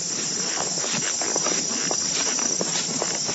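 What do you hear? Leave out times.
A steady high-pitched insect chorus, with soft, irregular thuds and clicks of a horse's hooves and tack as it walks on grass.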